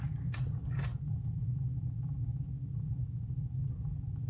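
Tinsmith's soldering stove burning with glowing coals: a steady low rumble, with a few faint crackles about half a second and a second in.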